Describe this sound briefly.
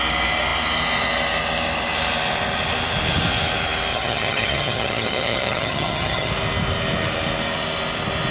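Paramotor engine and propeller running steadily through the take-off run and climb-out.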